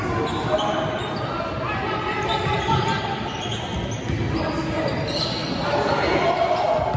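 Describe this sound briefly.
Basketball game in a gymnasium: a ball bouncing on the hardwood court amid the voices of players and spectators, echoing in the large hall.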